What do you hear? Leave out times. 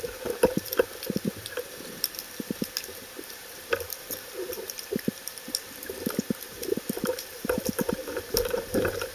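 Underwater sound picked up through a camera housing.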